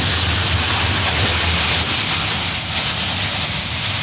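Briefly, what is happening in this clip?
Coal train's loaded container flat wagons rolling past on the rails, a steady rumble of wheels on track.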